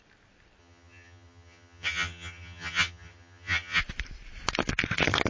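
Handling noise from a GoPro Hero 3 action camera being picked up and moved: after a quiet start, a dense run of loud crackles, rubbing and knocks begins about two seconds in.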